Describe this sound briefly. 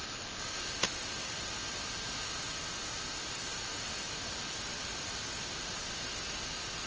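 Steady, even static hiss with faint steady tones underneath and a few brief clicks.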